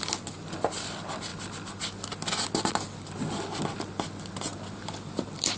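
Paper crinkling and crackling as hands handle and smooth collage papers on a craft table, in irregular soft scratchy strokes with a sharper crackle near the end.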